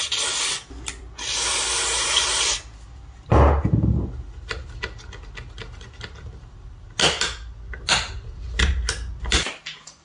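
WD-40 aerosol sprayed through its straw into a motorcycle handlebar switch housing, hissing in two bursts to flush out water and corrosion. Then a single loud knock, followed by a run of small clicks and a few sharper clicks as the plastic switch housing is handled.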